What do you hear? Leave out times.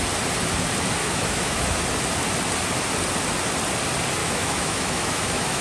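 Heavy rain pouring steadily onto trees and a street, an even hiss.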